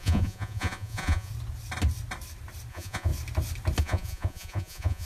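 Soft, scattered clicks and rubbing of makeup being handled and applied to a face, over a low steady hum.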